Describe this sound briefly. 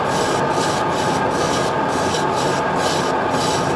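Electric wood lathe running with a steady hum and whine while a hand-held tool rubs and scrapes against the spinning wooden workpiece, the scraping coming and going in spells.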